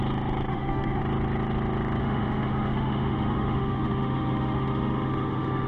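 Motorized outrigger boat's (bangka) engine running steadily while the boat is underway, one unchanging drone.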